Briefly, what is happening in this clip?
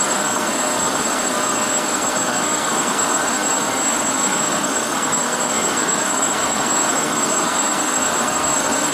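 Steady whine of a Bixler 2 RC foam plane's electric motor and pusher propeller over rushing wind noise, picked up by the onboard camera at a constant throttle.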